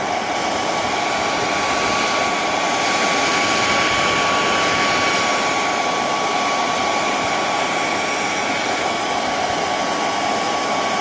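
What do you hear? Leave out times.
Hair dryer running steadily.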